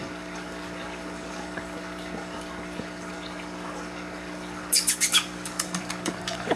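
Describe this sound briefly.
Aquarium filter pump running, a steady hum with a constant trickle of water.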